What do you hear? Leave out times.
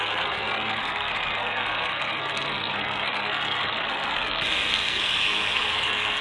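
Labrie Minimax garbage truck's engine running steadily.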